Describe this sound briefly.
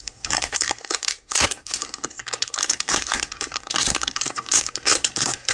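Wrapper of a Teenymates figure pack being crinkled and torn open by hand: a dense run of crackling and ripping with a few short pauses.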